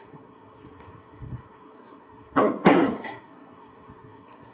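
A door banging shut about two and a half seconds in, a sharp double knock with a short ring after it, amid faint table and room noises.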